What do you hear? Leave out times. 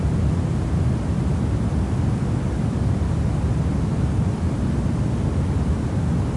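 Steady soft noise: a deep, even rush, strongest in the low end and fading toward the highs, with no change in level.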